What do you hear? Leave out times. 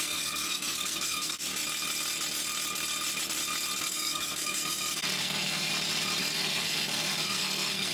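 Shenli YT27 air-leg pneumatic rock drill hammering its drill steel into granite, fed with 0.5 MPa compressed air: a loud, unbroken clatter. Its tone shifts abruptly a few times.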